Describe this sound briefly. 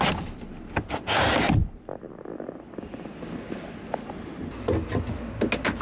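Rustling and scattered knocks and clicks.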